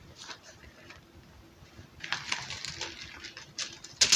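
Pages of a Bible being leafed through: soft paper rustling with a few light ticks, thickest about halfway through, and one sharper flick near the end.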